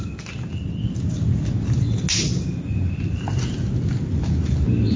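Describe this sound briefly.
Dry twigs and sticks snapping and cracking as firewood is gathered and broken.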